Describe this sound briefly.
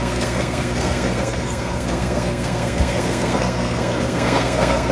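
Steady mechanical hum with a rushing, water-like noise, and a few soft squelches from hands scrubbing shampoo lather through wet hair.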